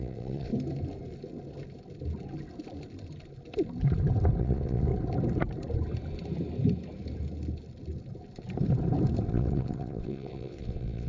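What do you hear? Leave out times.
Scuba diver breathing through a regulator underwater.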